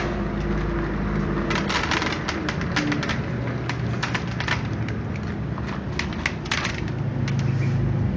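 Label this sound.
cat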